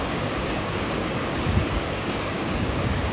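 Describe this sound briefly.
Steady noisy hiss of room background, with a few faint scratches of chalk writing on a blackboard.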